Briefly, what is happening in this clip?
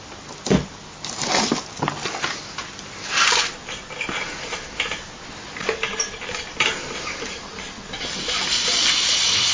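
Handling knocks and light clatter of small metal parts on a bench.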